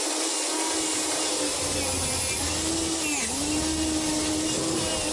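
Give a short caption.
Angle grinder with an abrasive head running continuously against a rusty metal trolley frame, grinding off rust and old muck. Its steady high whine dips in pitch again and again as the tool is pressed into the metal.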